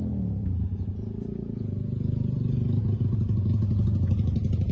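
Motorcycle engine running close by. Its pitch drops in the first second, then it runs steadily and grows louder from about two seconds in.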